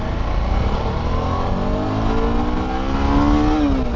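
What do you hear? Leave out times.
Suzuki V-Strom's V-twin engine accelerating on the road.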